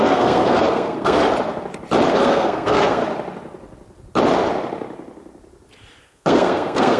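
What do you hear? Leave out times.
Handgun fire from other shooters at a concealed-carry qualification.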